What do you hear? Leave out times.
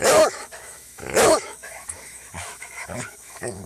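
Treeing Walker Coonhound barking and baying.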